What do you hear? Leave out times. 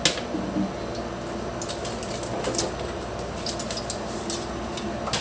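Kitchenware clinking and tapping now and then, a dozen or so short knocks spread irregularly over a steady low hum.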